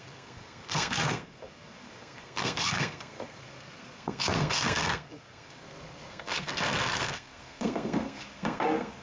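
Cordless drill driving wood screws into pine slats in short bursts, about four times a couple of seconds apart. Two shorter, choppier noises follow near the end.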